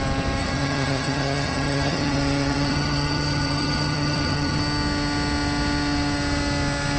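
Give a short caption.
Motor and propeller of an FPV RC flying wing heard from its onboard camera.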